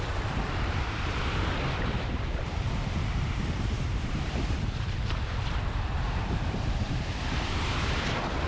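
Choppy sea washing and breaking in the shallows, with a steady wind rumble on the microphone. A wave foams up right by the microphone near the end.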